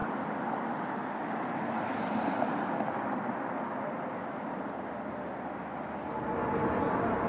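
Steady vehicle and traffic noise, an even rush with no distinct events; a faint steady tone joins near the end.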